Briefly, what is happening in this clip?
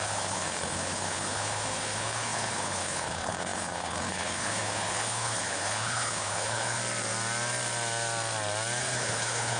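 Two-stroke petrol chainsaw running at high revs, its engine speed wavering as it cuts.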